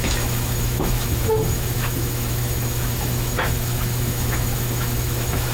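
A steady low hum with a few faint, scattered clicks.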